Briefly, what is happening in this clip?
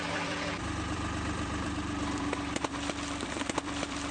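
Road roller's engine running steadily.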